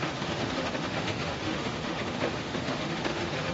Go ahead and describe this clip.
Soundscapes > Other
Rain under the Window
Sound of rain recorded from below a closed roof window
window, rain, storm, weather, raining, indoors, shower, cozy